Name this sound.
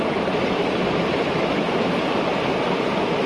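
waterfall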